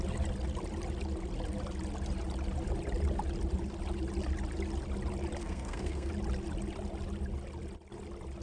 Franklin Ave, Nelsonville, OH, USA - BuchtelOhioLocalSpring
A spring on private land where local residents come to fill jugs of drinking water. The spring pours from 3 clay pipes coming out of concrete face, into concrete trough with drain in middle. It's a very large spring said to be draining from an old flooded mine and may contain high levels of aluminum.
28 September 2019